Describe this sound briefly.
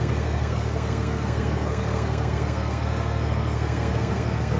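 The hydraulic power unit of a scrap car-shell baler runs with a steady hum.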